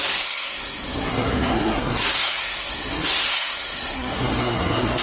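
Ruger 10/22 semi-automatic .22 LR rifle fired four times at an uneven pace, each shot a sharp crack with a short echo off the concrete of the indoor range, over a steady low hum.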